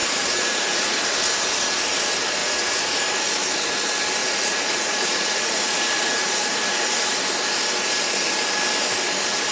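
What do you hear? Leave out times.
A parked Lockheed C-5 Galaxy's jet turbine running steadily.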